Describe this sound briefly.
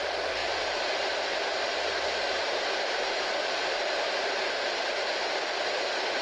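Clock radio giving out a steady, loud static hiss.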